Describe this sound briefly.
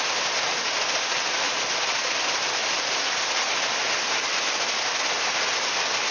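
Artificial waterfall pouring into a shallow pool, a steady splashing rush of falling water.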